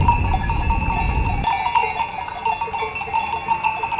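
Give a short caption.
Many small bells clinking and jingling without a break.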